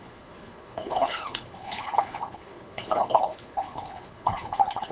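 Air puffed from the cheeks through drinking straws into cups of water, bubbling in a series of short bursts that begin about half a second in. This is the cheek-puff exercise used to learn circular breathing for the clarinet.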